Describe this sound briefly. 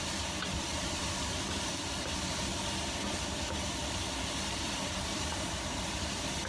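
Sliced mushrooms frying with garlic, onion and green olives in olive oil in a stainless steel stockpot: a steady sizzle.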